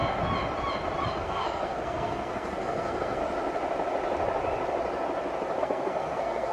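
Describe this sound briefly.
LMS Royal Scot class three-cylinder 4-6-0 steam locomotive 46100, running light with its support coach, passing close by and running away down the line.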